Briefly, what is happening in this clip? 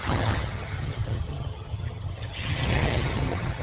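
Sea water washing and lapping around a person standing in shallow surf, with wind buffeting the phone's microphone in gusty low rumbles.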